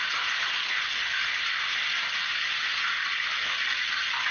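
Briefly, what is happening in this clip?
A steady, even hiss, like water rushing from a tap.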